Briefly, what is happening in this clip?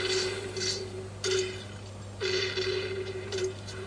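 A telephone ringing on the film's soundtrack, heard through a TV speaker: five bursts of one steady ringing tone, irregular in length and spacing, over a steady low hum.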